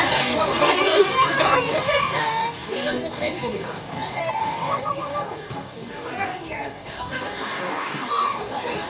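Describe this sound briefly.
Many overlapping high voices chattering and calling out at once, with no single clear speaker.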